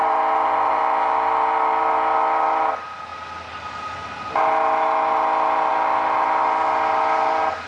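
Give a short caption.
Kansas City Southern freight locomotive's air horn sounding the grade-crossing signal as the train approaches a road crossing: two long blasts, a short one and a final long one, each a chord of several steady notes.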